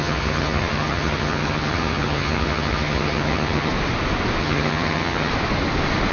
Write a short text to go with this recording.
Walking in the park, Various water sounds, Waterwheel, Cicadas sound